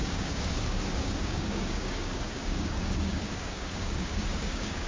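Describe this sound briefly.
Thunderstorm.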